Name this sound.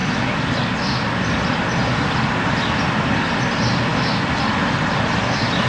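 city ambience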